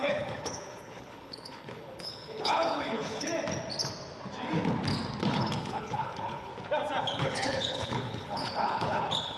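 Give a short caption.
Basketball game on a hardwood gym floor: a basketball bouncing as it is dribbled, with players' voices calling out during play.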